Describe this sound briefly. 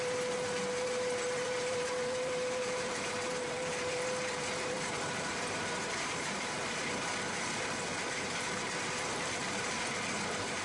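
Pumpkin seed harvester running: a steady mechanical hum with a constant whine.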